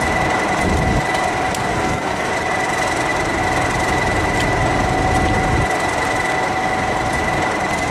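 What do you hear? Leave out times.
Train wheels squealing on curved track as a Class 31 diesel-hauled train creeps into the platform: a steady, unbroken screech at two fixed pitches, one high and one lower, over a low rumble of the train rolling.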